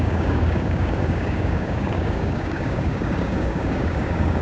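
Steady low rumble and hiss of outdoor background noise, unchanging, with no distinct events.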